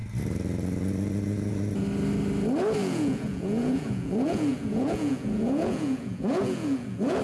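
Ford GT40's V8 idling, then from about two and a half seconds in blipped over and over, the revs rising and dropping sharply in quick succession.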